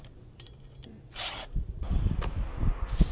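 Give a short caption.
A file rasping across the cutters of a Stihl 021 chainsaw's chain during hand sharpening: a series of short strokes at irregular intervals, with low knocks of handling underneath.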